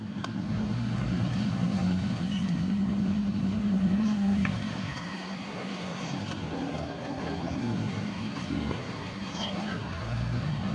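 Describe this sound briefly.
Modified off-road competition Jeep's engine revving hard as it climbs a steep dirt mound.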